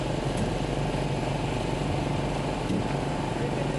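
Steady low hum of SUVs creeping along at walking pace, with one short knock about three seconds in.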